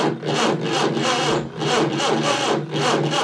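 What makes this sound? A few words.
engine cranking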